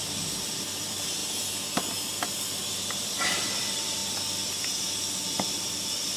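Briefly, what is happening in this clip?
Automatic aluminium can baler running on its hydraulics, a steady hum with hiss, while its gate lifts on a pressed bale of crushed cans.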